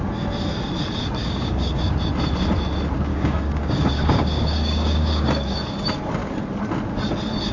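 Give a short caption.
Car cabin noise while driving: engine and road rumble that grows louder as the car picks up speed.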